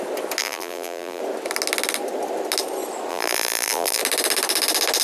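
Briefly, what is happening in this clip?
A ratchet mechanism clicking rapidly in several runs that start and stop.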